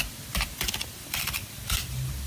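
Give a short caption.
Laptop keyboard keys tapped in a quick run of about eight keystrokes, typing a short word and finishing with a louder press as the comment is entered.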